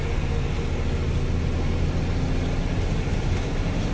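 Truck engine running steadily on the move: an even low drone with road noise.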